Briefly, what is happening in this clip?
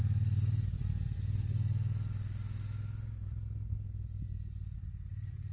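Triumph Bonneville T120's 1200cc parallel-twin engine running as the bike rides along the road, its note rising and falling with the throttle.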